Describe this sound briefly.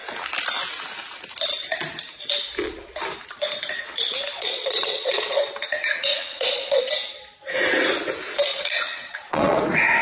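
Chopsticks clicking and scraping against a ceramic plate as a plate of noodles is stirred and mixed, with the crinkle of a plastic sachet being handled.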